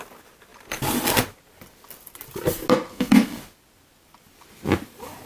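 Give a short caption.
A hard-shell curling-iron case being lifted out of its cardboard box.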